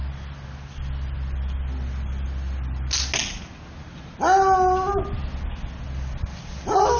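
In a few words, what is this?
bow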